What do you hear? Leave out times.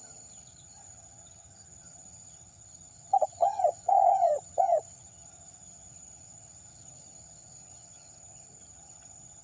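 Spotted dove (tekukur) cooing.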